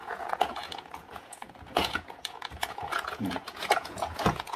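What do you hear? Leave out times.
Hands handling a cardboard toy display box holding diecast cars: scattered small clicks, taps and light crinkling.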